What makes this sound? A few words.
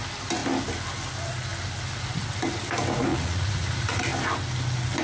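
frying pan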